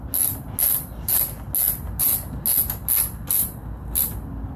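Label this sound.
ratchet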